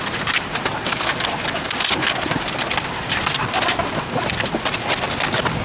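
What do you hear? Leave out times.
Irregular clicks, taps and rustles of a ribbon being pulled and tied around a wooden door.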